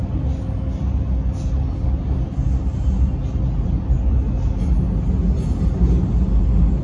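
Alstom X'Trapolis electric train running at speed, heard from inside the carriage: a steady low rumble of wheels on track with a faint steady hum, growing a little louder in the second half.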